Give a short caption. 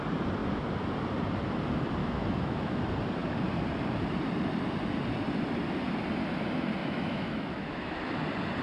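River water pouring over a stone weir.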